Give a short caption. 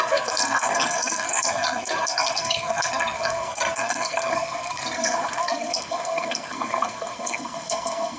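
Rain falling hard.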